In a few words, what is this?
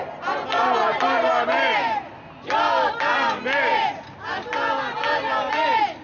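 crowd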